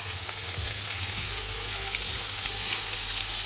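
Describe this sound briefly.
Whole chicken sizzling steadily as it browns in butter and oil in a tall metal pot.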